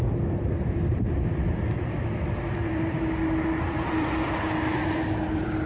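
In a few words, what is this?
jet airliner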